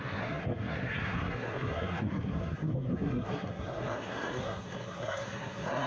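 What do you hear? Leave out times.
Airbus A320-family jet airliner passing low on final approach with its landing gear down. Its jet engines give a steady rumble with a faint high whine over it.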